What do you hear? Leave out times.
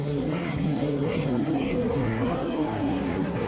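Offshore superboat race engines droning across the water at speed, mixed with a low-flying helicopter; the drone's pitch slowly rises and falls as the craft pass.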